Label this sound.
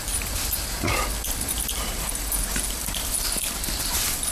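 dog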